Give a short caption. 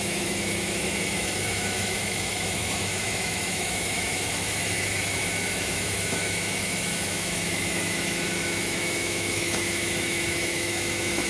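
Wohlenberg Golf 18 sheet-gathering machine running at steady speed: a constant mechanical hum with a few held tones over an even hiss.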